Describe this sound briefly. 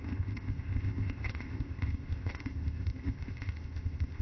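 Wind buffeting the microphone of a bike-mounted camera on a moving road bike, a steady low rumble, over the hiss of tyres rolling on asphalt with small clicks from bumps in the road.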